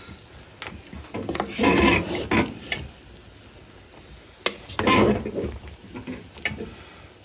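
Wooden spatula stirring and scraping through cooked biryani rice in a metal pot, with louder scrapes about one and a half seconds in and again about four and a half seconds in.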